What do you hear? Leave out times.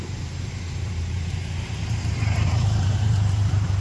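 Motor vehicles passing by.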